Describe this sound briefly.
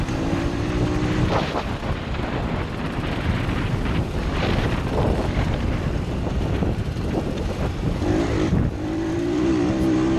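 Single-cylinder four-stroke engine of a 125cc YCF pit bike running under way, its revs rising and falling repeatedly as the rider accelerates and shifts, with wind buffeting the helmet-mounted microphone.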